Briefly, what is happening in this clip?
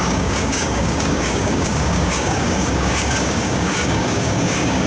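Loaded flat wagons of a slow freight train rolling past on steel rails.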